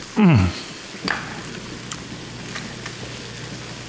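A man's loud, short 'mmm' of enjoyment, falling in pitch, as he eats. After it comes a faint sizzle with light crackles from thin pasta and squid cooking down in a wide pan as the liquid evaporates.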